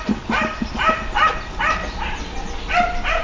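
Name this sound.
animal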